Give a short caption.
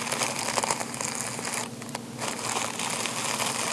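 Fingers rubbing and crinkling a sheet of tissue paper: faint, continuous papery crackling, broken by a few brief pauses.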